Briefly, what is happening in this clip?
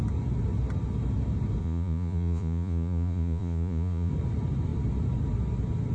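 Steady cabin drone of a high-wing turboprop airliner in flight, heard from a window seat: a heavy low rumble with faint steady tones above it.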